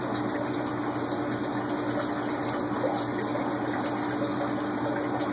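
Steady rushing background noise with a constant low hum, unchanging throughout.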